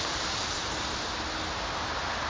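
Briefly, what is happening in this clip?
Small diesel shunting locomotive approaching with a short freight train.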